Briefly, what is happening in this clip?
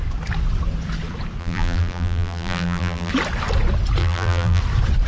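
Wind rumbling on the microphone, with scattered small clicks and ticks over it.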